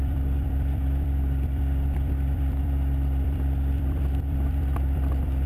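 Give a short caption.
John Deere Gator 855D's three-cylinder diesel engine running at a steady speed under way, heard from outside the cab.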